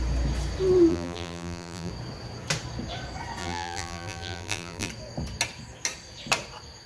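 A rooster crowing in the background, with sharp clicks of a metal spoon against a plate repeating through the second half. A short low falling sound about half a second in is the loudest moment.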